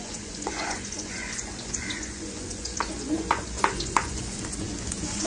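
Chopped onions sizzling in hot oil in a kadhai, with a few sharp knocks in the middle as they are scraped in and stirred with a wooden spatula.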